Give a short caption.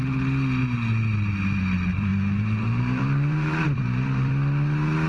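A 190cc single-cylinder four-stroke pit bike engine under hard riding, heard from on board the bike. Its revs climb and fall again and again as it accelerates out of corners and slows into them, with several sudden jumps in pitch.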